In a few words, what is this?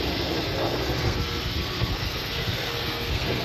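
tractor engine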